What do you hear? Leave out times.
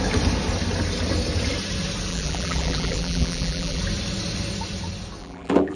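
Kitchen tap running steadily into a stainless steel sink.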